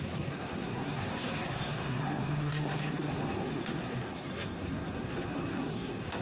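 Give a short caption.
Parottas frying on a large flat iron griddle.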